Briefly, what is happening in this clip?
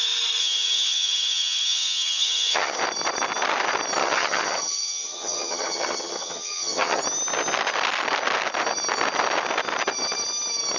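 Corded electric sander whining and grinding against a hard osage orange (hedge wood) walking stick.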